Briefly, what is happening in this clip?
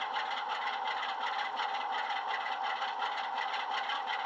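Bachmann OO-gauge Class 47 model's DCC sound decoder playing a recording of a real ETH-fitted Class 47 diesel engine through the model's standard speaker, running steadily as the locomotive moves slowly, with a fast, even clatter.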